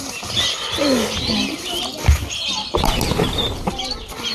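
Birds chirping in the background, with a few sharp clicks: two close together about three seconds in and one near the end.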